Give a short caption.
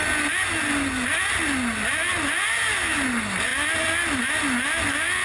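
Onboard sound of a kart cross buggy's 600cc Yamaha R6 inline-four motorcycle engine at race speed, revving up and dropping again and again as it shifts through the gears, over a constant low rumble.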